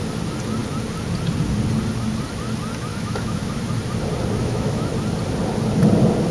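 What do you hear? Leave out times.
Rolling thunder from a supercell thunderstorm, rumbling in several long swells over steady rain.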